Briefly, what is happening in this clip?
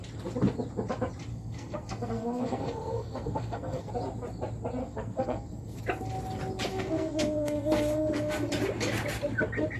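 Young chickens clucking in short, repeated calls.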